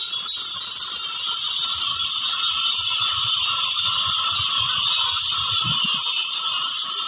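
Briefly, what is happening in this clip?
Hundreds of small glass Japanese wind chimes (furin) ringing together in a dense, continuous high shimmer.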